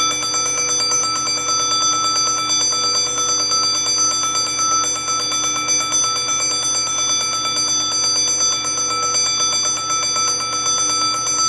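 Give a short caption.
1950s Westclox Big Ben Chime Alarm wind-up alarm clock ringing its alarm: a rapid, continuous metallic ringing made of several steady bell tones.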